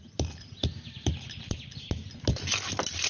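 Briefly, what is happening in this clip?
Stone roller knocking on a flat grinding stone, crushing coriander seeds, dried red chillies and garlic.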